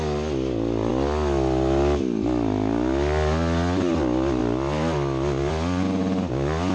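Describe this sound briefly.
Yamaha motocross bike's engine heard close up from the rider, revving up and down over and over as the throttle is opened and closed and gears change, with brief drops in revs now and then.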